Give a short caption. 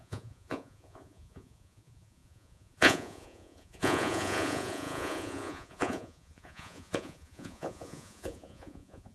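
Corgi puppy knocking and scratching at a wall and wooden baseboard. Irregular knocks and thumps.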